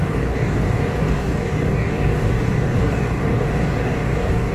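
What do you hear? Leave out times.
Steady low mechanical drone with a faint hum in it.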